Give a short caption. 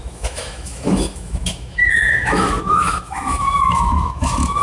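Dog whining in short high-pitched whimpers.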